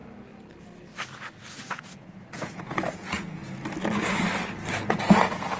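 Bubble wrap around a boxed food chopper crinkling and rustling against a cardboard carton as it is handled, with irregular crackles and knocks starting about half a second in.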